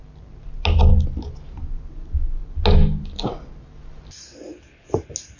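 Hands handling metal parts of a motor and microwave-transformer assembly: two sharp clicks about two seconds apart, each followed by a few lighter ticks. Near the end a rasping hiss as electrical tape is pulled off the roll.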